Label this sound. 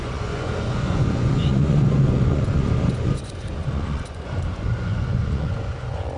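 motorcycle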